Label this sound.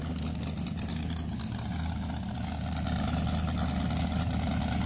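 car engine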